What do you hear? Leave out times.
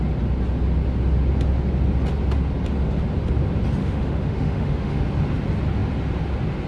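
Diesel engine and driveline of a Volvo 7000A articulated city bus running under way, heard from inside the bus, with tyre noise on a wet road.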